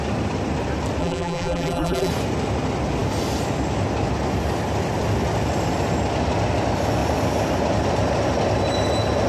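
Class 33 diesel locomotive 33109 drawing slowly into the platform, its Sulzer eight-cylinder engine running with a steady low rumble that grows slightly louder as it comes closer. From about halfway through, its wheels squeal with thin, high, steady tones.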